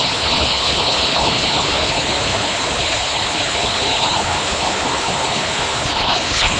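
Circular knitting machines running together: a loud, steady mechanical noise with faint steady whining tones through it. Near the end the noise cuts abruptly to a quieter steady hum.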